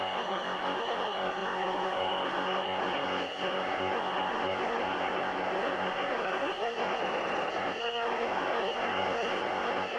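Diesel locomotives idling in a depot yard, an even, unchanging drone.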